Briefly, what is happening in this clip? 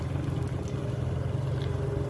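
Wheeled excavator's diesel engine running steadily under working load, with a constant hydraulic hum and scattered sharp knocks and clanks as the bucket breaks and scoops chunks of old asphalt and drops them into a dump truck.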